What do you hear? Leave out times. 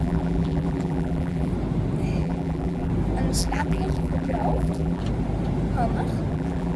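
Airliner cabin noise: a steady, loud low rumble throughout, with a few brief snatches of voice over it.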